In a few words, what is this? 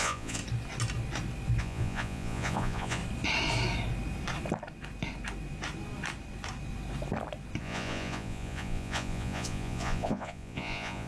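drinking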